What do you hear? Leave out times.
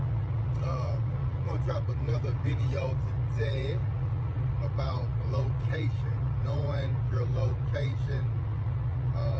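A man talking, over a loud, steady low hum that does not change, inside an empty cargo van.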